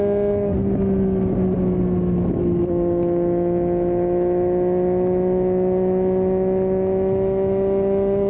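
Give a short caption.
Yamaha MT-09's inline three-cylinder engine breathing through a Yoshimura R55 slip-on exhaust, heard riding: a steady drone whose pitch climbs slowly under light throttle in each gear and shifts abruptly at each of several gear changes.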